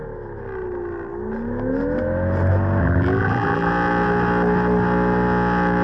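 RC model airplane's motor and propeller, heard from the plane itself. The pitch sags low at reduced throttle, climbs over about two seconds as the throttle comes up, then holds steady at power from a little past halfway.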